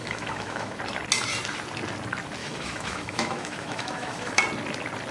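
Bengali fish curry bubbling on the boil in a pan, with two sharp clinks, about a second in and near the end.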